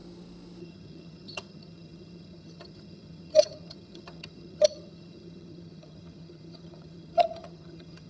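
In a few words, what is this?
cuckoo clock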